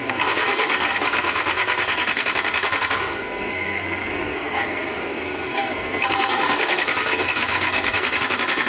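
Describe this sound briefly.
Hydraulic breaker on a wheeled excavator hammering into an asphalt road, breaking up the surface in runs of rapid blows. There are three long runs.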